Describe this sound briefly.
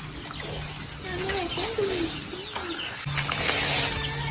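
A dove cooing softly.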